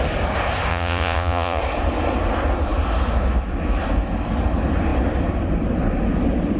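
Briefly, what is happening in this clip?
Boeing 757 twin-jet airliner taking off at full thrust.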